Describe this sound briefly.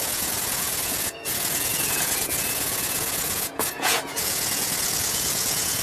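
Round sanding pad with abrasive disc rubbing back and forth over a wooden board, a steady hiss broken by several brief gaps.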